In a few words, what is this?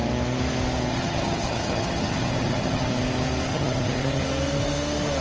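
chainsaw mill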